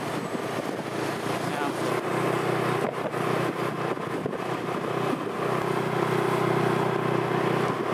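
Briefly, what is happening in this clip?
A motor vehicle's engine runs with a steady hum at constant speed, with rushing road and wind noise.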